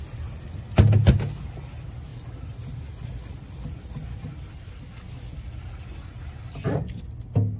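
Tap water running steadily onto Otaheite gooseberries in a stainless steel colander in a steel sink. Two loud knocks come about a second in, and two more near the end.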